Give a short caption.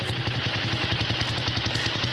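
Motorcycle engine running at low speed with a steady, even pulsing beat.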